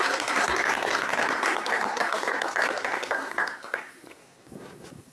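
Audience applauding, many hands clapping together; the applause dies away about four seconds in.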